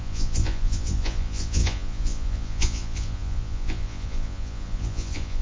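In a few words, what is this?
keyboard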